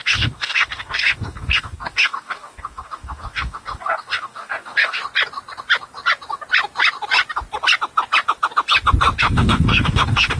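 Chukar partridge calling, a rapid series of short clucking notes that speeds up toward the middle. A low rumble comes in near the end.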